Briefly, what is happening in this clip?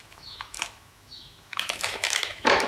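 Plastic chocolate wrappers crinkling in the hands in repeated bursts, with some tearing as the packets are opened: a Cadbury Shots packet and a Dairy Milk Silk Bubbly wrapper.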